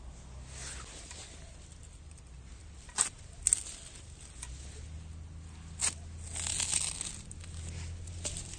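A long-bladed knife chopping into soil and the base of a bamboo shoot, with a few sharp cuts and dry bamboo leaves crackling and rustling, over a low steady rumble.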